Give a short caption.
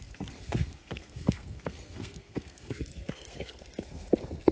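Running footsteps on a packed dirt trail.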